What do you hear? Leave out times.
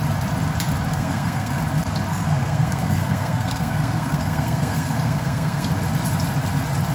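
Steady low mechanical hum that does not change throughout, with a few faint clicks.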